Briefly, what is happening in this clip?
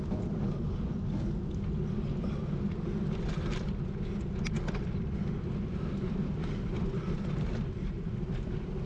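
Riding noise of a mountain bike at speed on a dirt forest road: a steady rumble of tyres on the ground and wind on the action camera's microphone, with a few short rattles and clicks.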